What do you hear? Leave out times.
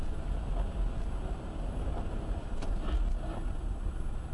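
Steady low rumble of a car on the move, engine and road noise heard from inside the cabin through a dashcam microphone.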